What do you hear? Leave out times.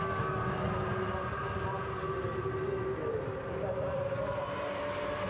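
Racing car engine running at high revs on the circuit.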